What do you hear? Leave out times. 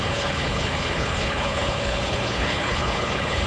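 Scania truck's diesel engine held at high revs during a burnout, its rear tyres spinning on the tarmac; a loud, steady, unbroken sound.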